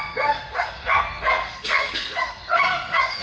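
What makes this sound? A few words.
dog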